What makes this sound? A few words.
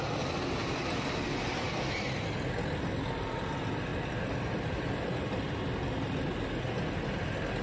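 train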